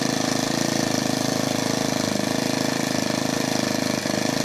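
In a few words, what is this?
model airplane engine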